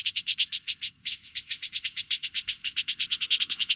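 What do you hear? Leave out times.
A songbird's fast, sharp rattling trill (a 'besetan'), played as masteran recording for training caged songbirds.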